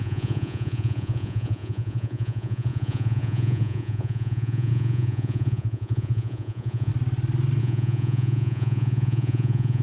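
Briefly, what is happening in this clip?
Small motor vehicle engine running steadily as it drives along.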